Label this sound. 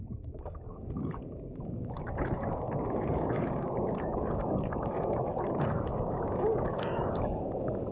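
water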